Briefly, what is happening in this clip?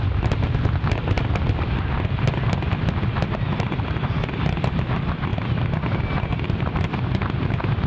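Fireworks finale: many aerial shells bursting in quick succession, their booms running together in a loud, unbroken barrage.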